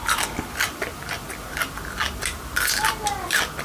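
A person chewing a mouthful of raw white radish, making a run of irregular crisp crunches.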